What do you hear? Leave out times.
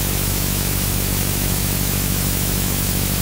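Steady hiss with a low electrical hum underneath, unchanging throughout: the bare noise floor of the recording, with no other sound.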